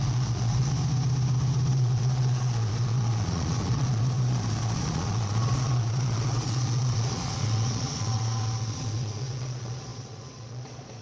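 WDP4 diesel locomotive (EMD two-stroke, 16-cylinder) passing close at speed with a steady, loud engine drone and rushing wheel-and-rail noise. The sound fades about three quarters of the way through as the locomotive draws away and the coaches run past.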